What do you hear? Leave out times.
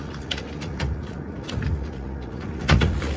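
Turkey poults in a wire-floored brooder: scattered light clicks and taps.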